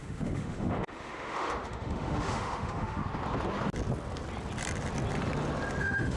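Wind on the microphone and city traffic noise while cycling, with abrupt jumps in level where the footage is cut. A short high tone sounds near the end.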